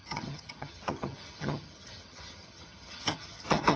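Wooden spatula scraping and knocking against a stainless-steel skillet while stirring ground pork and green beans. It makes a run of irregular clacks and scrapes, with the loudest bunch of knocks near the end.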